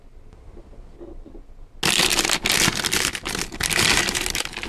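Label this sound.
packaging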